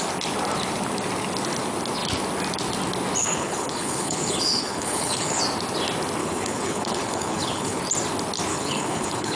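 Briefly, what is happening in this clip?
Northern cardinal giving short, sharp, high chip notes at irregular intervals.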